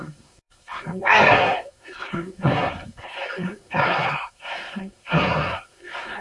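A man breathing hard and fast from the effort of swim-cord pulls, a quick, even run of faint puffs at about one and a half breaths a second.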